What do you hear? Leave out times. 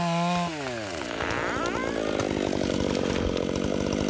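Large chainsaw at full throttle, cutting through the trunk of a big conifer.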